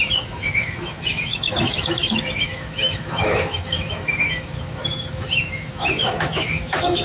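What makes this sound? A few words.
birds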